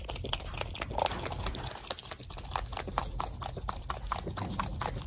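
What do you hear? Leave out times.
A skunk biting and gnawing at the shell of a whole egg: faint clicks and crunches of teeth on eggshell.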